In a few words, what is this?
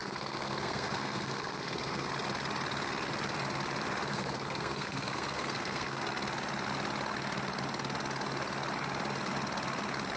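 helicopter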